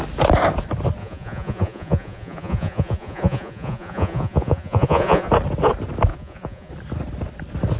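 Hikers' footsteps on a rocky dirt trail: a steady run of crunching, scuffing steps on grit and stones.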